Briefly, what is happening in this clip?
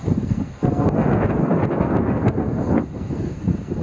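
Wind buffeting the microphone.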